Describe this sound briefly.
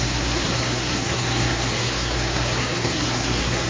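Thick mutton curry simmering in a pot.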